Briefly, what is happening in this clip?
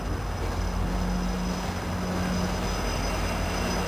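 GO Transit commuter train's diesel locomotive approaching, a steady engine hum over a rumble that grows gradually louder.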